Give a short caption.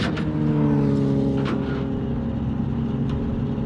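Engine of the flatbed tow truck running steadily.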